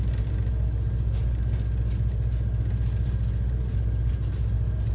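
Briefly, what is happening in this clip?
Train locomotive running steadily along the track: a constant low rumble with thin steady tones over it and occasional clicks.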